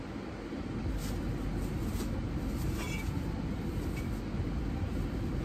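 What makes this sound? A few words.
car air conditioning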